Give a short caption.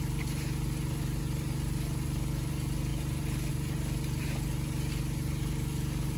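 Small Robin petrol engine driving a water pump, running steadily at constant speed.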